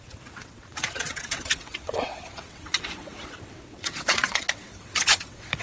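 Dry bamboo stems and leaves rustling and crackling in irregular short bursts as a person shifts and crawls into position inside a bamboo thicket.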